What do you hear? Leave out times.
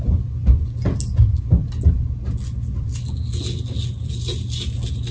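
Small plastic digging tool scratching, picking and tapping at a crumbly sand-filled dig bar, in scattered short scrapes and clicks.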